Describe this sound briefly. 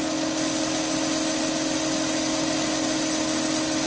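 Chinese mini lathe running steadily at about 760 rpm, with a constant motor and gear whine, while a solid carbide boring bar bores a hole in 316 stainless steel.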